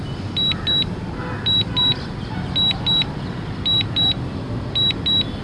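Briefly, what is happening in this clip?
DJI drone remote controller sounding its Return-to-Home alert.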